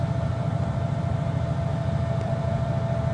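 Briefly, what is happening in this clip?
Fendt 1050 Vario tractor's six-cylinder diesel running steadily under load while it powers a rear-mounted FAE root mulcher grinding tree stumps at a crawl, a low engine drone with a thin steady whine above it.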